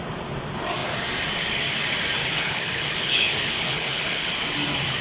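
A steady hiss starts about half a second in and holds, louder than the room noise before it.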